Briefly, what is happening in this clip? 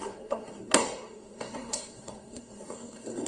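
Plastic LEGO Duplo bricks and parts clicking and tapping as they are handled and pressed onto the baseplate: a handful of sharp clicks.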